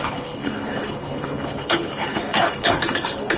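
A metal spoon moving lamb chops in a simmering stew, knocking lightly against the pan a few times, with the sharpest clicks near the start and in the last second and a half. A faint steady low hum runs underneath.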